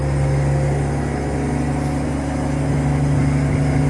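Crane truck's engine idling with a steady low hum, cutting off suddenly near the end.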